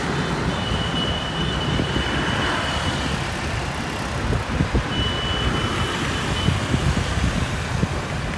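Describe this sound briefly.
Road noise from riding a motorbike through city traffic: wind buffeting the microphone over the rumble of the bike and of surrounding scooters and cars.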